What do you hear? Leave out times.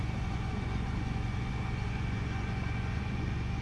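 Engine of a ride-on miniature railway locomotive running steadily as the train travels along the track, a constant low drone with faint whining tones that drift slowly up and down in pitch.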